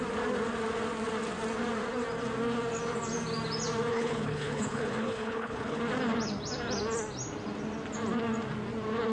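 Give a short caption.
A colony of honeybees buzzing in a steady hum that wavers slightly in pitch.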